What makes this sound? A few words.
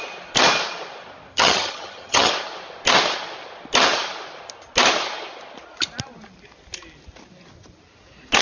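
pistol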